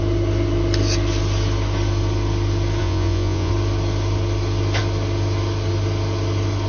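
Steady low hum of a railway passenger car's onboard equipment in a small toilet compartment, with two faint clicks about one and five seconds in.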